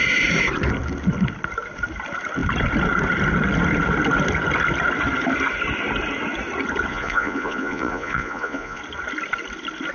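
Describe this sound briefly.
Underwater sound of a scuba diver's regulator: exhaled bubbles gurgling and rushing past the camera, with a few louder bursts, over a steady thin hum.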